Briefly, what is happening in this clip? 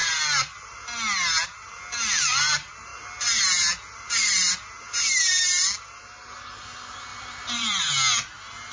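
SUNNAIL electric nail drill, set at 16, grinding down the product on a nail in about seven short passes. Each pass is a loud grinding whine whose pitch sags as the bit bears on the nail, with the motor's quieter whir between passes.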